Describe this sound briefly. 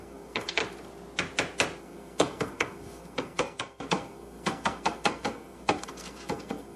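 Fork tines pricking rolled cracker dough on a parchment-lined sheet pan.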